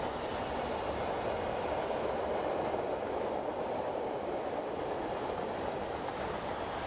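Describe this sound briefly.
ÖBB Siemens Vectron electric locomotive sounding its horn as it passes close by.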